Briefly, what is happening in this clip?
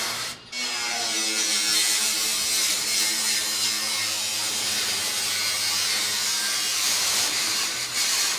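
Electric power saw cutting through sheet-metal barn siding: a steady motor buzz with a harsh cutting noise.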